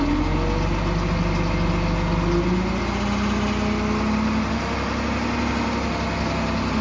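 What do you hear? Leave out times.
Heavy construction machine's diesel engine working hard.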